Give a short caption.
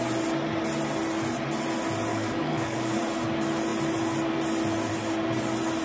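Graco FinishPro air-assisted airless sprayer spraying lacquer through an FFLP 208 fine-finish tip: a continuous hiss of atomized spray over a steady machine hum.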